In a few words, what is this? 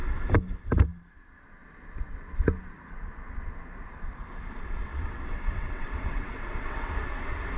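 bicycle ride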